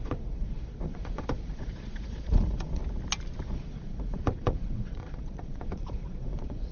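Scattered clicks and light knocks of a baitcasting rod and reel being handled on a bass boat, with one sharp click about three seconds in and a short whoosh near the end, over a steady low rumble.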